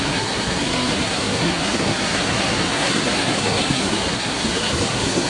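Pacific Ocean surf breaking along a sandy beach, a steady rushing wash of noise, with wind on the microphone.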